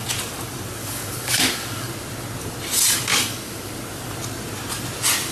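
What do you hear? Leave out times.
Thin paper journaling cards flipped through by hand: about seven short paper swishes and slides, several in quick pairs, over a faint steady low hum.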